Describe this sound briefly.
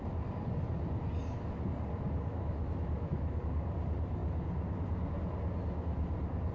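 Tyne and Wear Metro Class 994 Metrocar running between stations, heard from inside the passenger saloon: a loud, steady low rumble of wheels on rail and running gear.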